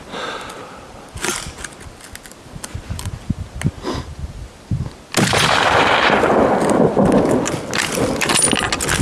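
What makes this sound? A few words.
rifle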